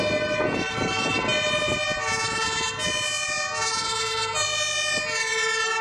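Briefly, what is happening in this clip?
Sirens of several Dutch emergency vehicles passing in convoy, many two-tone sirens sounding at once and out of step with each other.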